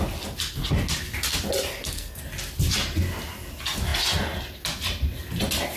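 A dog's claws tick irregularly on a hardwood floor as it walks about, with one short faint whimper about one and a half seconds in.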